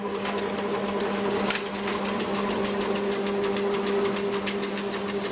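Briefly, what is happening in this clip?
HT-8000 chain link fence weaving machine running, a steady motor hum under a fast, even clatter.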